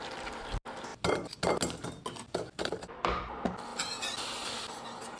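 Metal whisk and utensils clinking and scraping against a stainless steel pan in a run of quick, irregular strikes.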